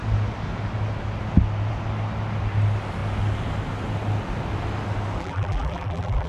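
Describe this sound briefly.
Twin-turboprop airliner's engines running with propellers turning, a steady low hum over a broad rushing drone.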